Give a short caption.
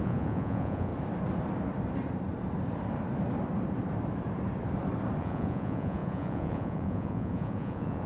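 Railroad tank cars of a freight oil train rolling past: a steady, unbroken rumble of steel wheels on rail.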